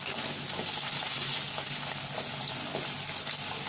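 Cubed potatoes sizzling in mustard oil in an iron kadhai on medium heat: a steady frying hiss dotted with small crackles. A wooden spatula stirs them at first, with light scrapes against the pan.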